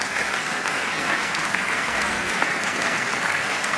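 Audience applauding steadily, a dense even clapping with no break.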